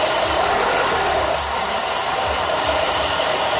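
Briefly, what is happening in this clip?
A 2002 PT Cruiser's four-cylinder engine idles unevenly over a steady rushing noise. The revs climb and drop several times on their own.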